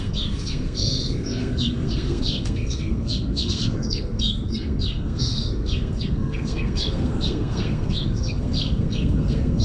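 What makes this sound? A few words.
bird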